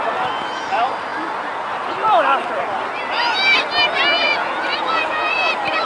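Indistinct shouts and calls from people around a youth soccer pitch, over a steady outdoor background. The clearest are high-pitched calls about two seconds in and again around the middle.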